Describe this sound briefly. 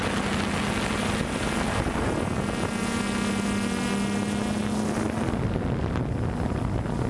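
DJI Phantom 2 quadcopter's motors and propellers buzzing steadily, close to the camera on board, their pitch wavering up and down as the drone manoeuvres.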